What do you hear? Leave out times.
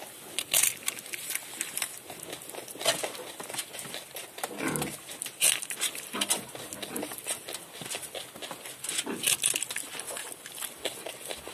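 A nutria gnawing and chewing a raw carrot close up, with sharp crunching bites at irregular intervals.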